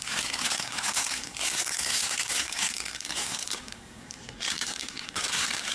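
Plastic foil blind-bag wrapper of a Hot Wheels Mystery Model being crumpled and crinkled in the hands: a dense run of irregular crackles, easing off briefly around three and a half seconds in.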